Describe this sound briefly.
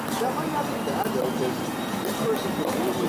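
Sharp pops of pickleball paddles striking the ball, about seven irregular hits.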